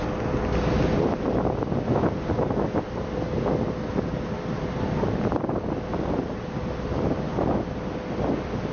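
Wind buffeting the microphone in gusts over the steady low hum and rumble of a moored fishing boat's engine.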